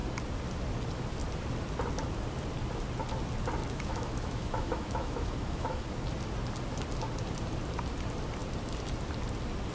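Clay pot of spicy soup simmering: a faint steady hiss dotted with many small crackling pops and bubbles.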